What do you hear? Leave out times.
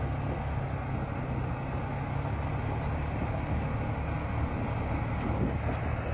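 ATV engine running while under way on a trail: a steady low drone that shifts in pitch a few times as the throttle changes.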